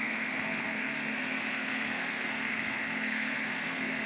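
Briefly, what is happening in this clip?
One long, steady inhale drawn through a PAX dry-herb vaporizer, heard as an even airy hiss.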